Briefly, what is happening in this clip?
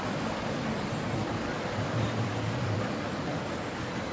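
00 gauge model trains running on the layout.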